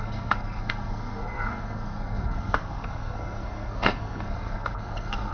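A few sharp clicks and knocks from a CRT TV power-supply circuit board and tools being handled, the loudest about three and a half seconds in, over a steady low hum.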